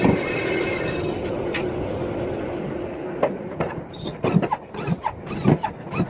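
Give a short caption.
Knocks and clatter of particle-board panels being handled and set into place.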